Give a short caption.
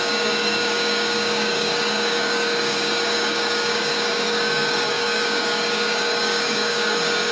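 Trim router on a LowRider v3 CNC running steadily at its lowest speed dial setting, a single-flute upcut bit cutting MDF, together with the dust-collection vacuum drawing through the hose. A steady whine with several fixed pitches over an even rushing noise.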